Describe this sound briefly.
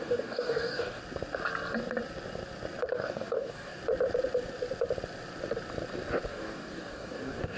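Muffled underwater sound of the ROV's electric thrusters whirring, swelling and fading as they are switched on and off, with scattered clicks.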